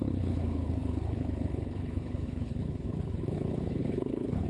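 Dirt bike engine running under throttle while being ridden along a woodland singletrack, the revs rising and falling.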